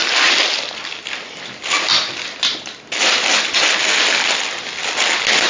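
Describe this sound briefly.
A dog tearing into a gift-wrapped present.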